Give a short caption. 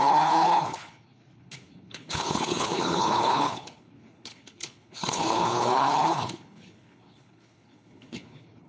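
Handheld power tool with a socket spinning out cylinder-head bolts.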